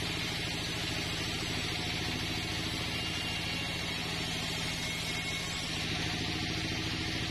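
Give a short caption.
Band sawmill running steadily while its blade rips lengthwise through a pine log, a constant machine drone with a high sawing hiss.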